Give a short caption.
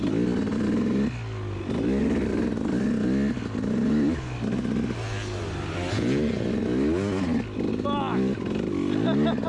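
KTM two-stroke dirt bike engine under way on a snowy trail, its pitch rising and falling as the throttle is worked on and off.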